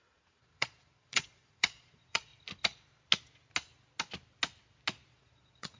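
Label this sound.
knocking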